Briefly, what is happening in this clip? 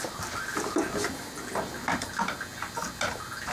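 Painting tools being handled off the easel: irregular light taps and clicks.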